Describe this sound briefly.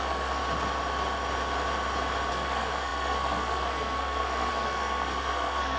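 Fire truck engine running steadily at idle, with a steady high whine over it.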